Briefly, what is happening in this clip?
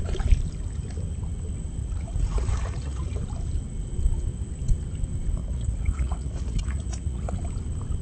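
Water splashing and trickling in a few short bursts at the pond's edge.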